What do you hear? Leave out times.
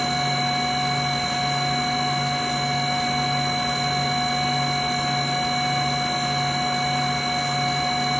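HumminGuru ultrasonic record cleaner running its drying cycle: fan motor humming steadily with a constant whine, the low hum pulsing gently as the record turns slowly in the slot.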